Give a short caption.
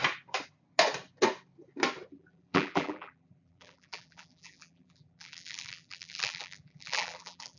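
Upper Deck hockey card packs being torn open from their tin, the wrappers crinkling in irregular rustling bursts, with the cards handled in between.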